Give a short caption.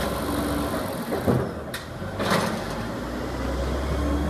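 Garbage truck collecting yard waste: its diesel engine runs and revs.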